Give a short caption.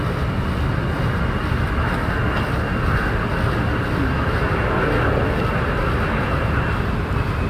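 Jet engine noise of an F-22 Raptor's twin Pratt & Whitney F119 turbofans: a steady rumble with a faint high whine.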